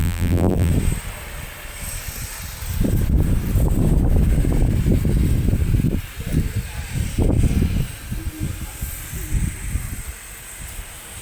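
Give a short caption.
Wind buffeting the microphone of a handheld phone.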